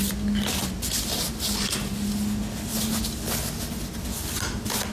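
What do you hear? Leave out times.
A deck of metaphorical association cards being shuffled by hand: faint, irregular flicks and rustles of card stock.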